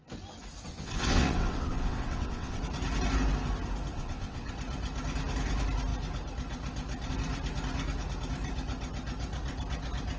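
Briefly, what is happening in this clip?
Porsche 2.0 air-cooled flat-four breathing through twin Weber 44 IDF carburettors, heard from inside the Beetle's cabin.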